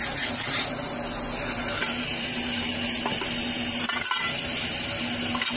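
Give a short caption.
Electric blower running steadily, forcing air into a drum furnace.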